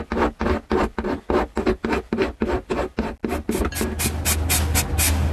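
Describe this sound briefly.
Hand file worked across a small metal scale part, in quick, regular strokes.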